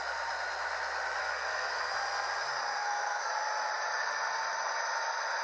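Sound from the Tsunami sound decoder in an HO-scale model rotary snowplow, played through the model's small speaker: a steady, even hiss with faint tones running through it as the model moves slowly along the track.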